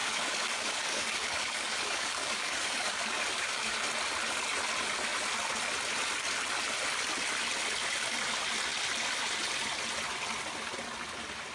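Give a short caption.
A small waterfall splashing over rocks into a shallow forest stream.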